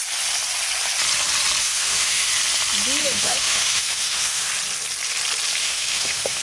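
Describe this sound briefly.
Pieces of katla fish, rubbed with salt and turmeric, frying in hot oil in a wok: a loud, steady sizzle.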